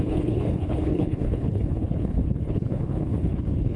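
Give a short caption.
Aprilia Tuono V4 motorcycle's V4 engine running steadily at low revs as the bike rolls slowly, recorded from a handlebar camera.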